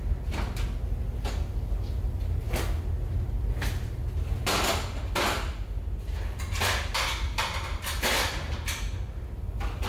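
Steady low rumble of a paint booth's ventilation, with repeated short, sharp bursts of noise that come louder and closer together from about halfway through.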